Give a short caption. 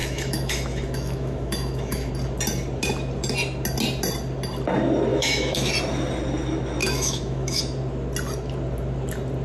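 Metal fork clinking and scraping against a ceramic plate while eating, in irregular small clicks scattered throughout.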